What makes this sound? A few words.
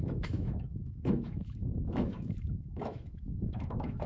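waves on hull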